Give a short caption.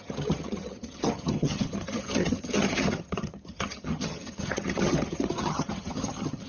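Plastic wrap on a cardboard box crinkling and tearing as it is cut open with scissors, with irregular scratches, snips and knocks of the cardboard.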